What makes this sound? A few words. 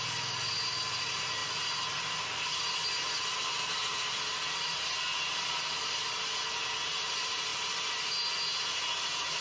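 power saw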